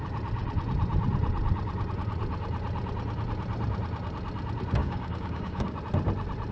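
A small motor running steadily with a fast, even pulse. A few short knocks come about five and six seconds in.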